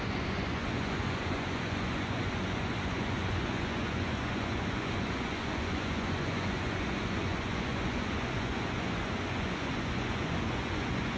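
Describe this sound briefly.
Waterfall running: a steady, even rush of falling water.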